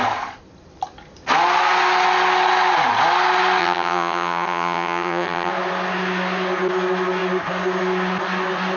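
Handheld stick blender motor blending olive pomace oil with sodium hydroxide (lye) solution to make soap. The blender runs briefly and winds down, is switched on again just under one and a half seconds in, and then runs steadily, its pitch dipping once about two and a half seconds in as it bogs in the thickening mixture.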